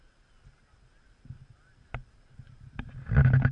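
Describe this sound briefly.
Long-tail wooden boat's engine running steadily as the boat moves across the lake.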